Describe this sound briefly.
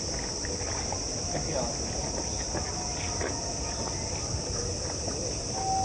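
Cicadas buzzing in a steady, high-pitched summer chorus that does not let up, with faint voices underneath.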